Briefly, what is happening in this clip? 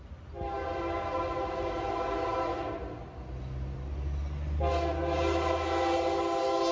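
Freight locomotive's air horn sounding two long blasts at a grade crossing.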